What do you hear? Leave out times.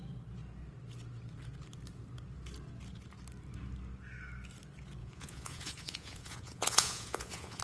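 Glitter slime being squeezed and stretched by hand, making sticky crackling clicks and pops.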